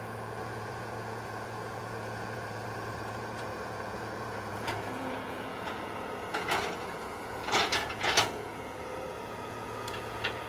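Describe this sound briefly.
Hydraulic excavator's diesel engine running steadily with a low hum.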